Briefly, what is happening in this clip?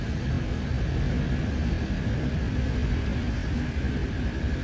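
Steady low outdoor rumble.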